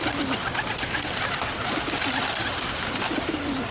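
Pigeons cooing, a string of short low coos one after another over a busy scatter of small clicks.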